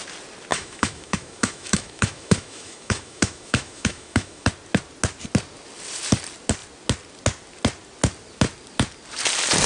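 Tarp peg being hammered into the ground: a run of sharp knocks, about three a second at their quickest. A short rustle of tarp fabric follows near the end.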